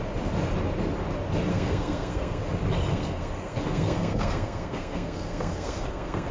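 Subway train running on the track, heard from inside the car: a steady rumble of wheels on rail with the click of rail joints and a brief, faint wheel squeal about five and a half seconds in.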